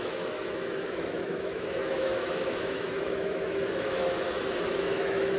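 Hoover HushTone upright vacuum running on carpet: a steady motor hum and whine that grows a little louder over the few seconds.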